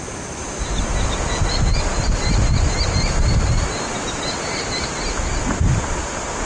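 Gusts of wind buffeting the microphone with a low rumble over the first half, while a small songbird sings a run of short, high, repeated chirps, about four or five a second. A single soft thump near the end.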